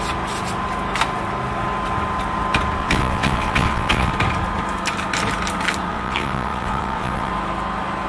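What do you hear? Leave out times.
Blade scraper scraping wet window glass during cleaning, irregular scratchy clicks and scrapes. A steady hum with a thin high tone runs underneath.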